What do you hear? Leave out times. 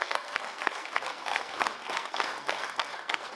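Theatre audience applauding, a dense patter of hand claps.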